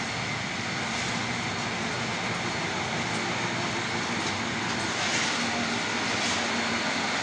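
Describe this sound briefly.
A row of palm kernel oil expellers driven by electric motors running together, a steady dense mechanical din with a hum and scattered light clicks.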